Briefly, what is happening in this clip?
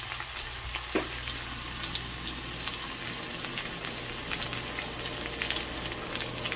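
Marinated catfish steaks shallow-frying in a little hot oil in a pan.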